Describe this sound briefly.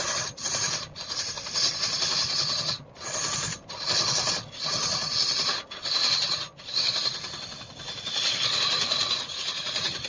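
Hand-held turning tool cutting into a large wooden cylinder spinning on a lathe: a coarse scraping hiss of wood being peeled off as shavings.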